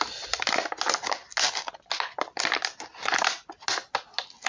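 Plastic blister pack of a PEZ dispenser being worked open by hand, crinkling and crackling in irregular bursts.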